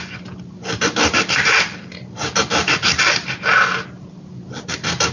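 Knife slicing through an eggplant onto a wooden cutting board, in several runs of quick strokes with short pauses between.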